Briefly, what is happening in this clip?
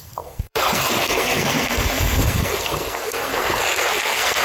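A stream flowing steadily.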